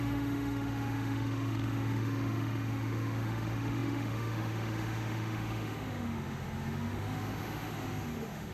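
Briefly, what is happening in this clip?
Heavy diesel engine of earthmoving machinery running steadily at a low pitch.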